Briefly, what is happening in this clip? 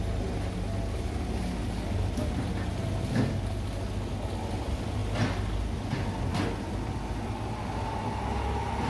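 Komatsu PC75 hydraulic excavator's diesel engine running steadily while it digs and loads soil and broken rubble.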